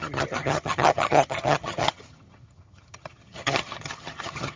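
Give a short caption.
Hacksaw cutting through EZ Flow foam-aggregate drain pipe: rapid back-and-forth strokes of the blade through the foam peanuts and corrugated plastic pipe.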